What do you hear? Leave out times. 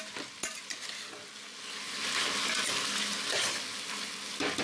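Chicken pieces sizzling in an aluminium pot while a metal spoon stirs them, with scattered clinks of the spoon against the pot.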